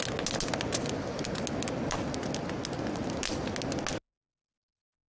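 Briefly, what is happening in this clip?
Driftwood campfire crackling, with many sharp, irregular pops over a steady background rush.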